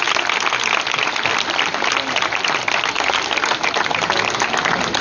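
Audience applauding: many hands clapping in a dense, steady patter, with the last of a cheer dying away at the start.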